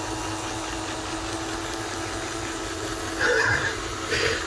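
Small electric motor and drive of an N scale GP38-2 model diesel locomotive running under heavy load up a grade, a low steady hum, its wheels slipping but still pulling. Two brief louder sounds come a little past three and four seconds in.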